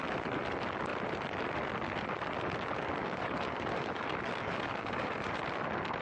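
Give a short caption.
Steady rushing wind and road noise from a moving car, with wind buffeting the microphone.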